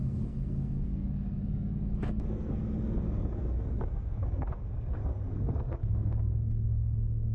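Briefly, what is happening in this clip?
Ram Power Wagon pickup driving on beach sand, heard from inside the cab: a steady low drone of engine and tyres.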